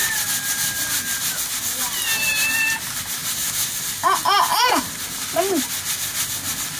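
Rice grains hissing and rattling in a perforated metal sieve as it is shaken back and forth, in an even rhythm. About four and a half seconds in, a quick string of short, high pitched calls is louder than the sifting.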